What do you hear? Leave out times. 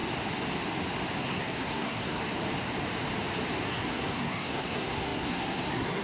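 Dhuandhar Falls on the Narmada River, a broad cascade over marble rock, giving a steady, unbroken rush of falling water.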